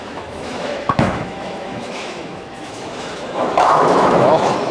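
A bowling ball, a Brunswick Intense Mindset, lands on the lane with a thud about a second in and rolls down it, then crashes into the pins with a loud clatter a little over two and a half seconds later.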